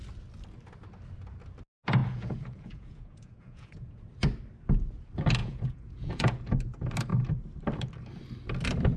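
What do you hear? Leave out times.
Hand tools working the hood hinge bolts on a car.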